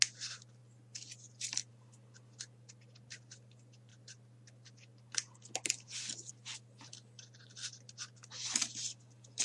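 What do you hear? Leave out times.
Folded printer-paper 3D origami units being slid into the pockets of a paper model: faint, short papery scratches and rustles at irregular intervals.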